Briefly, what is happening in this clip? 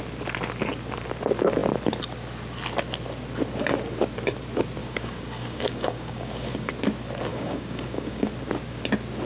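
Close-miked chewing of a soft chocolate-topped sweet pastry: irregular wet mouth clicks and smacks, with now and then a bite into the bread.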